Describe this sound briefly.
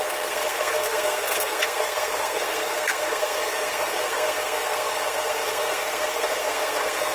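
Steady machine hum with a constant tone, with scattered light clicks and knocks of hand tools on a commercial gas range's steel burner parts.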